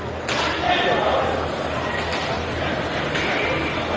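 Indoor roller hockey game: one sharp knock about half a second in, typical of a stick or puck strike, over the rink's steady background noise.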